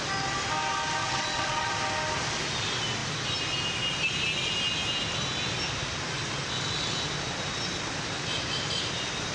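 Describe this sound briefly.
Dense rush-hour traffic, mostly motorbike engines over a steady road hum.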